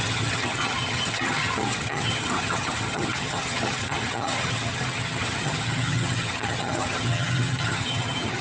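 Chopped onions with grated ginger and garlic sizzling in hot oil in a kadhai while a spoon stirs them, with scrapes and light clicks against the pan as the onions soften. A low hum comes in about five and a half seconds in and fades near the end.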